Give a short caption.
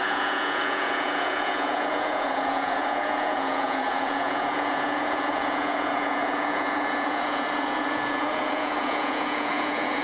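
Sound module of a radio-controlled Hitachi Zaxis excavator model playing a steady diesel engine sound, one held pitch that dips slightly now and then. A constant hum of visitors' voices lies underneath.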